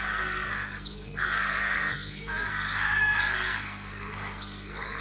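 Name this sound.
crow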